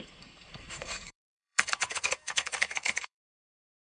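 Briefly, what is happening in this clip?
Outdoor wind noise with a couple of sharp knocks.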